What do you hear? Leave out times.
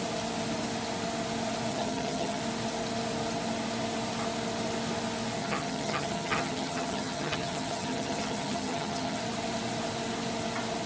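Shrimp sizzling in garlic butter in a grill pan on an electric stove, a steady hiss over a steady low hum.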